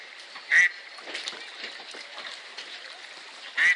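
A duck quacking: three short, loud single quacks, about a quarter of half a second in, at one second and near the end, over faint steady background noise.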